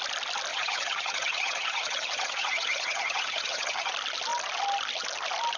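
Running water, a stream trickling steadily, with short high chirps in quick runs of two to four and a few lower whistled notes later on. It begins to fade out at the very end.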